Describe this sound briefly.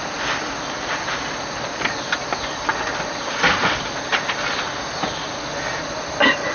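Steady high insect drone, with scattered wooden knocks and clatters as bamboo-framed trays are handled and slid onto a bamboo drying rack.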